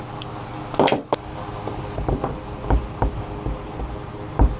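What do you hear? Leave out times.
Sharp metallic clinks and knocks of an aluminum soft-plastic bait mold and its bar clamps being handled: the clamps are taken off and the mold halves opened to get at freshly poured baits.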